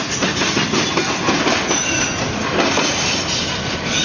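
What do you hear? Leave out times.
Freight train wagons rolling past, with a steady clatter of wheels over the rails and intermittent high wheel squeal.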